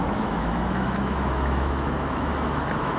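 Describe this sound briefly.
Steady outdoor ambience: an even rush of noise.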